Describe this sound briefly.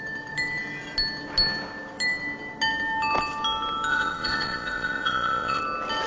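Celadon porcelain percussion, bowls and hanging chimes, struck one note at a time: clear ringing tones that overlap and die away slowly, scattered like wind chimes.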